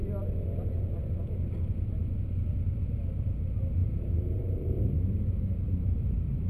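EK9 Honda Civic's engine idling with a steady low rumble while the car waits at the start, with faint voices murmuring behind it.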